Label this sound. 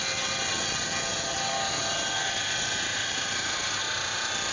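circular saw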